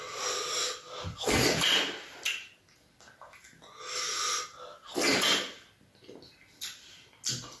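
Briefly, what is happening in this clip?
Mouth sounds of eating soup with the fingers.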